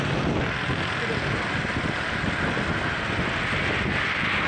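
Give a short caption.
Motorcycle riding at speed: wind rushing over the microphone on top of engine and road noise.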